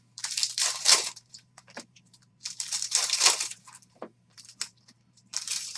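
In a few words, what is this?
card pack wrapper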